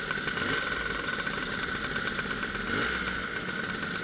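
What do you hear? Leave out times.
Motor scooter engine running on the move.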